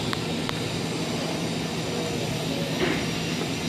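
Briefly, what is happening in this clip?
Steady hiss of steam from Durango & Silverton No. 481, a K-36 narrow-gauge 2-8-2 steam locomotive, standing under steam on a turntable.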